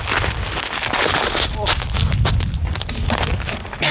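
Footsteps crunching on a dirt and gravel road: many short irregular crunches over a steady low rumble.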